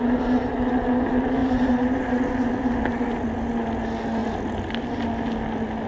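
Electric bike motor whining with a steady hum under pedal power, with wind rushing over the microphone and tyre noise beneath it. Its pitch eases slightly about two-thirds of the way through.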